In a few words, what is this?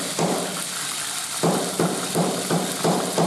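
cleaver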